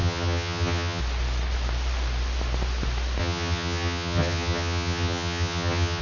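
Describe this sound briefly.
Steady hiss and low mains-type hum of an old 1940s optical film soundtrack running with no programme sound, broken by a few scattered clicks and pops.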